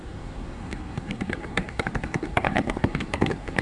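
Fingers typing on a laptop keyboard: a quick, irregular run of light key clicks that starts about a second in.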